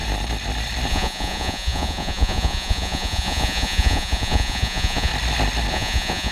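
BMW R1150GS Adventure motorcycle ridden at a steady cruising speed on a corrugated gravel road: the boxer-twin engine runs under a steady rush of wind and road rumble. The sound cuts off suddenly near the end.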